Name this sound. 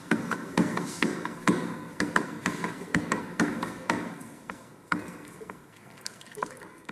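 stirring rod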